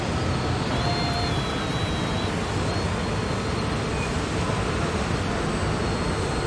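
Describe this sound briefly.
Steady whirring noise of remote-controlled construction models at work, with brief faint whines from their small motors.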